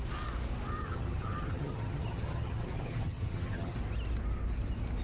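Outdoor ambience with three short arching animal calls in the first second and a half, then a few faint chirps, over a low steady rumble.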